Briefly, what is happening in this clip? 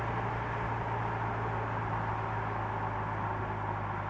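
Mercedes-AMG GLA 45's turbocharged four-cylinder heard from inside the cabin, pulling hard through the gears.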